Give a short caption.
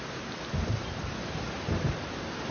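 Steady rain with low thunder.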